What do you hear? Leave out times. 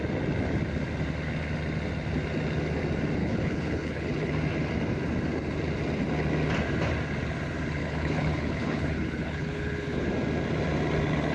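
Diesel engine of a hydraulically driven tracked amphibious crawler running steadily as it drives across sand.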